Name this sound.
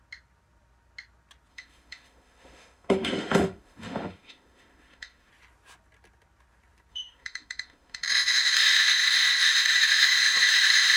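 Geiger counter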